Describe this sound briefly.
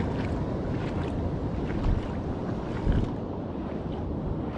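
Steady wind rushing over the microphone with surf washing on the reef, and a few faint clicks.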